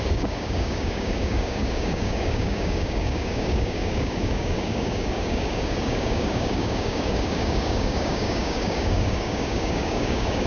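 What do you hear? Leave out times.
Ocean surf washing steadily onto a sandy beach, with wind noise on the microphone.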